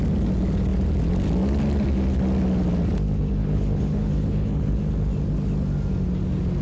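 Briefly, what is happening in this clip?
A car engine running nearby at a steady speed.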